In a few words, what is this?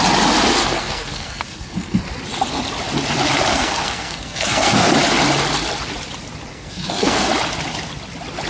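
water splashing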